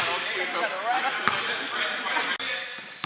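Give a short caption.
A basketball bouncing on a gym court amid several people talking at once, with sharp knocks from the ball scattered through the chatter.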